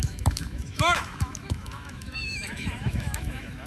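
A volleyball struck with a single sharp smack about half a second in, followed by a player's short shout, with scattered players' voices.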